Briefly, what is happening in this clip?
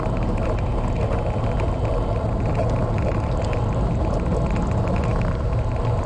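Steady wind rumble on the microphone of a camera carried on a moving road bicycle, with no break or change throughout.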